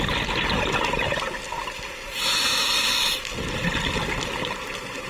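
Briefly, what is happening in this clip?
Scuba diver breathing through a regulator underwater.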